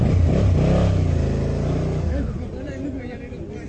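Motorcycle engine running loudly close by as the bike pulls away, then fading with its pitch rising and falling as it rides off through a cone slalom.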